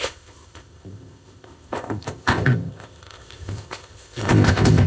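Steel trunk lid of a 1990 Nissan 240SX (S13) being lowered and closed during a test fit: a light click, a couple of clunks, then the loudest clunks about four and a half seconds in as it comes down shut.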